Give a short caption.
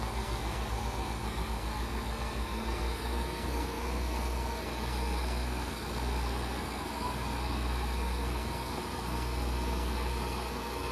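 New Holland 5620 tractor's diesel engine working under load, its low rumble surging and easing unevenly.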